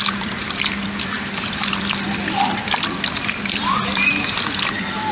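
Chopped purple yam chunks being swished and rinsed by hand in water in a metal pan: light sloshing, with many small clicks and knocks as the pieces bump each other and the pan. A few short animal chirps sound in the background.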